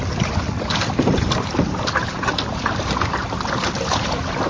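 Water splashing and lapping against the hull of a Hobie sailing kayak under way through choppy water, with wind buffeting the microphone. Short irregular splashes over a steady low rumble of wind.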